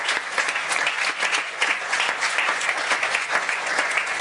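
Audience applauding: many hands clapping in a dense, steady wash.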